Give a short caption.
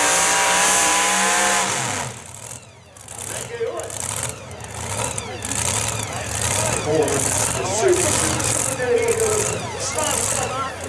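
Two-wheel-drive pulling truck's engine at full throttle hauling the sled.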